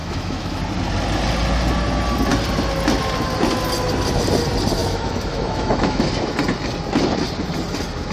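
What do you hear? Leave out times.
Old diesel locomotive rolling slowly past close by, its engine rumble swelling as it draws level.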